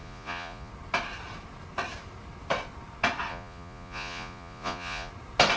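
A run of about ten short, sharp clatters or knocks, roughly one every three-quarters of a second, over the steady hiss of an old cassette recording.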